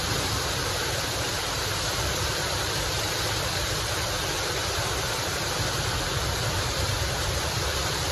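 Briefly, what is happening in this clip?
A steady hiss of noise, even and unbroken, with no distinct knocks, calls or voices standing out of it.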